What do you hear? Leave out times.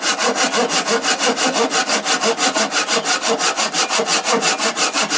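Handsaw cutting through a wooden yo-yo blank, a steady rasping with a fast even pulse, parting the turned piece off the blank.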